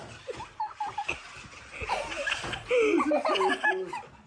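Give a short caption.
Siberian husky puppy barking and yipping in bursts of high, bending calls.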